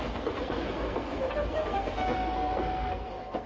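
Steam train pulling away: a steady low rumble and rail noise, with a thin steady tone in the second half.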